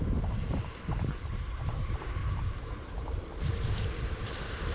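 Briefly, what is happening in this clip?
Wind rumbling on a handlebar camera's microphone while cycling on wet roads.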